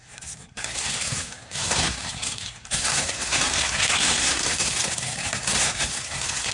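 Plastic packaging crinkling and rustling as stroller parts are handled, louder from about two and a half seconds in.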